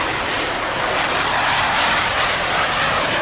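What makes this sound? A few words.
jet aircraft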